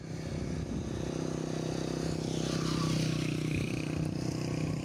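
A motor vehicle's engine running as it passes, a steady drone that grows louder to its peak about three seconds in and then eases slightly.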